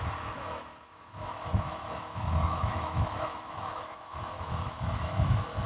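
Handling noise from sheets of paper being moved close to the phone's microphone: soft, irregular low bumps with a faint rustle, briefly dropping almost silent about half a second in.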